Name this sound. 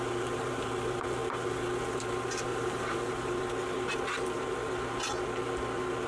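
knife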